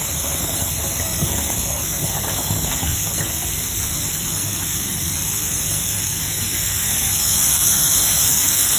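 Seafood and corn stew simmering and bubbling in a wok; from about seven seconds in, skewered chicken sizzling in oil in a frying pan, a little louder.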